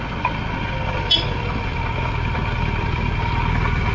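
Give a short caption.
A BMW R1200 boxer-twin motorcycle engine running steadily as the bike rides along, its low rumble slowly growing louder.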